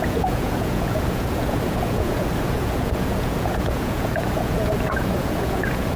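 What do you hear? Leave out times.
Underwater ambience.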